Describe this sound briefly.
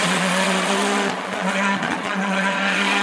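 Race car engines at full effort on a hillclimb.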